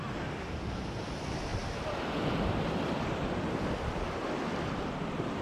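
Class IV whitewater rapid rushing and churning around the boat, a steady loud roar of water, with wind buffeting the microphone.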